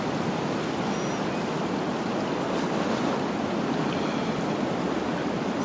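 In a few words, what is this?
wind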